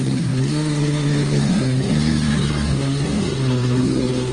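Diesel engine of a fully loaded Toyota Dyna dump truck working under load across rough ground, its pitch rising and falling several times as the throttle is worked.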